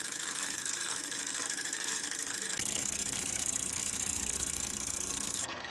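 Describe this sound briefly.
Wilesco model steam tractor's small single-cylinder steam engine running fast with a rapid, even mechanical clatter, belt-driving a 12-volt DC motor used as a generator.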